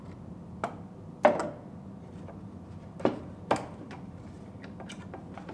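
Hand tools and metal parts clinking and knocking as the horns and hood latch are unbolted from a car's front end: scattered light ticks and four sharper knocks, the loudest about a second in, over a low steady hum.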